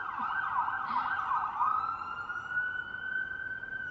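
Emergency vehicle siren passing: a fast warbling yelp that changes about halfway through to a slow, rising wail.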